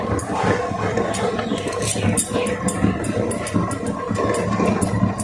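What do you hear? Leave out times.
Spoon scraping and tapping against a bowl as boiled rice is spooned out and scattered over mutton gravy in a kadai: faint, irregular light clicks and soft scrapes.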